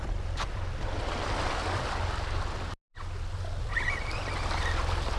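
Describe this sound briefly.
Steady wind and sea noise around a small boat, with wind rumbling on the microphone.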